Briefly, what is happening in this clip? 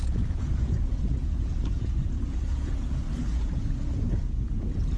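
Boat motor running steadily under wind and water noise.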